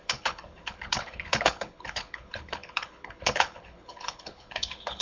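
Typing on a computer keyboard: an irregular run of key clicks, several a second.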